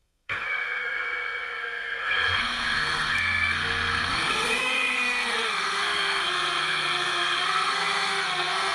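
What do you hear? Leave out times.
FPV racing quadcopter's electric motors and propellers, heard from the drone's own camera.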